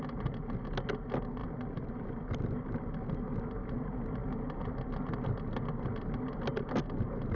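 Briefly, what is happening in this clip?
Steady wind noise over the microphone of a handlebar-mounted camera on a bicycle riding along a paved road, mixed with road noise, and a few sharp clicks and rattles from bumps.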